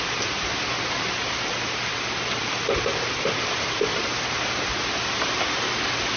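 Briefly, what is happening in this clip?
Steady rain falling on a wooden deck, an even hiss.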